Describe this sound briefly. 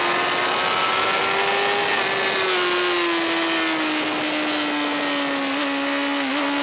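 Honda CBR600RR inline-four sportbike engine running at high revs, heard on board at track speed over a steady rush of wind.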